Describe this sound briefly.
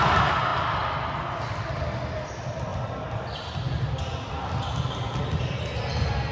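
Volleyballs being hit and bouncing on a gym floor, a run of separate thuds that echo around the hall.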